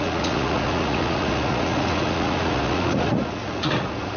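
Air conditioner running with a steady low hum and hiss. A few brief, louder sounds stand out just under three seconds in and again about half a second later.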